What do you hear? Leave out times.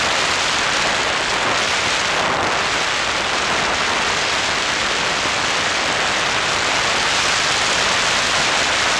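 Loud, steady rushing noise picked up by the onboard camera of an FPV Raptor model plane in flight: air rushing over the microphone together with the plane's motor and propeller, blended into an even hiss with no distinct engine tone.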